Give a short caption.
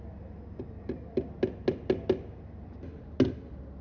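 Hammer tapping metal on the gear-shift mechanism of a Tata Winger gearbox.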